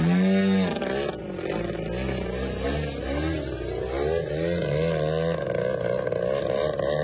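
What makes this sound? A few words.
RC plane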